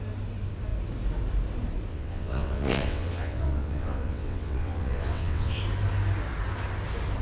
cologne, riehler str, rheinseilbahn
sonntäglicher betrieb an der kölner rheinseilbahn, stimmen, das einfahren der gondeln, türen- öffnen und schlagen, das piepen des kartenentwerters, der hochfrequentige motorenbetrieb.
soundmap nrw:
projekt :resonanzen - social ambiences/ listen to the people - in & outdoor
soundmap nrw: social ambiences, topographic field recordings